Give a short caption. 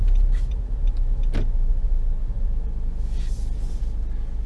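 Low rumble of a car rolling slowly through an underground car park, heard from inside the cabin. Scattered light clicks.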